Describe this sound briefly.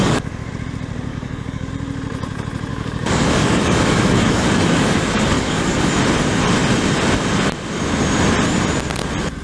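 Suzuki GSX-8S's 776cc 270° parallel-twin engine pulling along a road, with wind rush.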